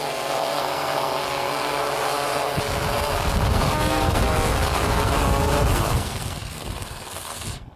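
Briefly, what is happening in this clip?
DJI Matrice 210 quadcopter's motors and propellers humming with a steady multi-tone drone as it hovers and descends close overhead.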